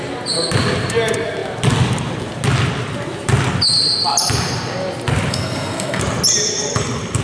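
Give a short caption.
Sounds of a basketball game in an echoing gym. A ball bounces on the hardwood floor again and again, sneakers give short high squeaks, and players and spectators call out and shout.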